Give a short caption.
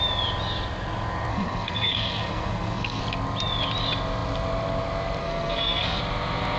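Distant light aircraft engine humming steadily as the homebuilt experimental plane flies in, with a bird chirping repeatedly in short high calls.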